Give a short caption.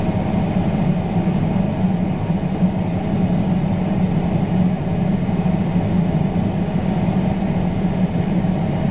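Heavy diesel farm machinery running steadily: a constant low engine drone with a hum of driven machinery above it that does not change for the whole stretch.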